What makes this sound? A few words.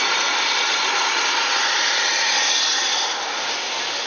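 steam locomotive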